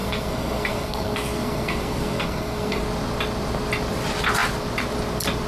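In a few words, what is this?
ticking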